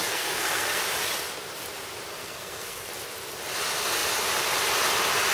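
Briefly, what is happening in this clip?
Long, steady breaths blown into a tinder bundle of dry grass, leaves and birch bark to fan a fire-roll coal into flame: two long blows.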